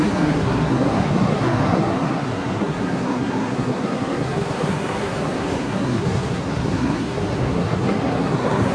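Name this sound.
ocean waves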